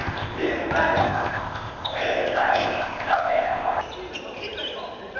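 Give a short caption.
Basketball game play in an echoing sports hall: a ball bouncing on the court floor amid players' calls and short squeaks.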